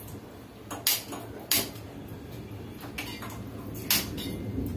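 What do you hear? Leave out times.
Stainless steel pots and lids clanking on a gas stove: about seven sharp metal knocks, scattered and irregular.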